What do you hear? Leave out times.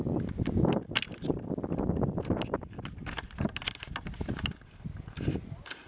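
A flock of wild turkeys calling and gobbling, mixed with rustling and knocking noise from the camera moving.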